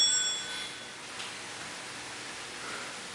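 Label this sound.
bell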